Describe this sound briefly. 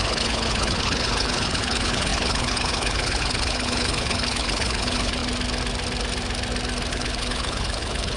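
1959 Nuffield Universal 3's 2.6-litre three-cylinder diesel engine running steadily under load as the tractor pulls a two-furrow trailed plough through the soil, with a constant low rumble and hum.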